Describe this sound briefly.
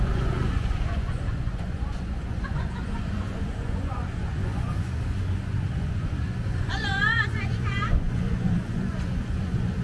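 Road traffic on a busy town street: car and motorbike engines running close by, swelling as vehicles pass.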